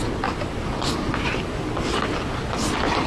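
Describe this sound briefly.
Tarot cards being dealt one after another onto a wooden table: irregular light taps and brief swishes of card sliding on wood.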